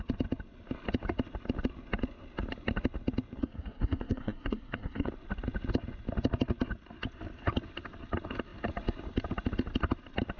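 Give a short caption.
Rocky Mountain Thunderbolt mountain bike rattling and clattering continuously as it rolls over a rough gravel trail, with dense irregular knocks and clicks from the tyres and frame.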